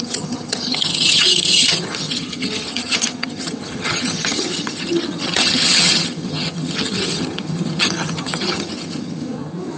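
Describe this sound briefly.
Paper rustling and crinkling as a kraft-paper card is slid out of a translucent paper sleeve and unfolded, with a few sharp paper snaps.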